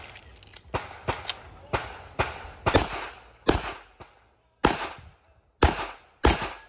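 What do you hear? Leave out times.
Pistol shots fired through a practical-shooting course of fire: about twenty sharp reports, many in quick pairs, with short pauses between strings as the shooter moves and switches targets.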